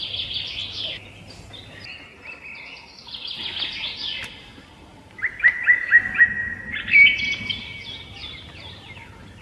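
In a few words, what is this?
bird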